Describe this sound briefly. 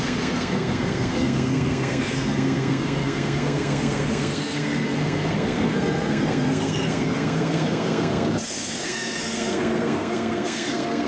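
Greater Anglia locomotive-hauled passenger train of coaches with a Class 90 electric locomotive rolling slowly through the platform, the wheels rumbling and clacking over the rail joints with high wheel squeal coming and going.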